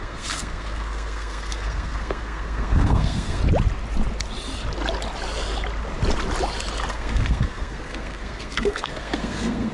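Small stream running, with a steady low rumble and a few louder low knocks and splashes about three and a half seconds in.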